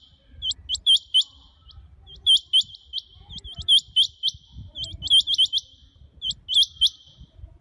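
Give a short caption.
Rain quail calling.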